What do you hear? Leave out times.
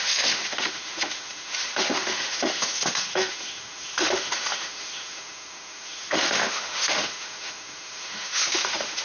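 Irregular knocks, cracks and rustles of hands-on building work, strike after strike at uneven intervals, with a faint steady high tone behind them.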